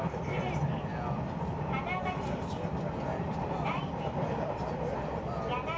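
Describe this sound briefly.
A train running along the track, heard from inside the carriage as a steady low rumble, with people talking over it throughout.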